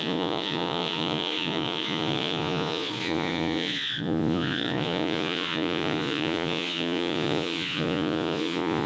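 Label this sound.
car engine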